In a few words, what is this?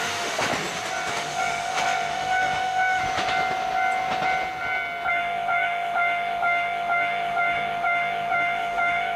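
crossing bell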